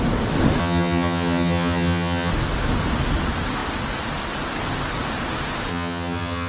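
Heavy rain pouring steadily, with a deep rumble of thunder rolling on and fading away about halfway through.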